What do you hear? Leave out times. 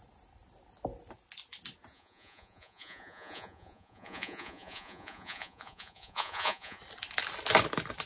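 Foil wrapper of a Pokémon card booster pack crinkling and tearing as it is ripped open.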